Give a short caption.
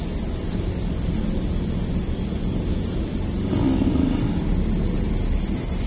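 A steady, high-pitched trill of night insects, unbroken throughout.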